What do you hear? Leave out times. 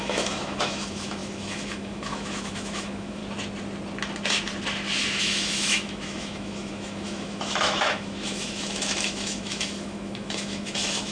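Phone box packaging being handled.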